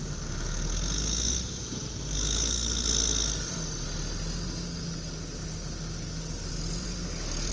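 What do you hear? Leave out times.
CAT motor grader's diesel engine running steadily as the grader moves along grading the gravel sub-base bed.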